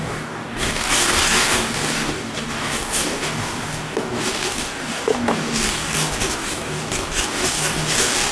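Thin plastic shopping bag rustling and crinkling as a kitten pushes into and moves under it, loudest about half a second in, with a few light clicks and knocks midway.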